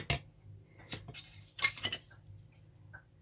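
Light clicks and knocks from a hot glue gun being handled and set down in a porcelain tray, with a sharper clatter about one and a half seconds in, over a faint steady hum.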